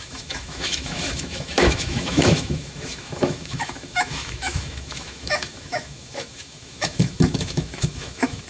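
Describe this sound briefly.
Month-old miniature bull terrier puppies moving about their pen: many small clicks and scratches of claws on the floor and pee pads.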